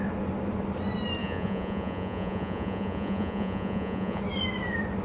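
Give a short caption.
A three-week-old tortoiseshell kitten mewing.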